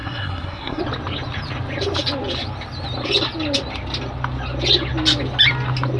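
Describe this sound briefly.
Week-old cockatiel chicks cheeping in the nest box: a busy, uneven stream of short high chirps, in spells of louder, denser calling, over a steady low hum.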